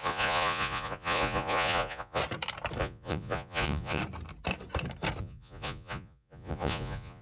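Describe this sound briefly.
Hand tools and metal parts clinking, rattling and scraping in irregular bursts.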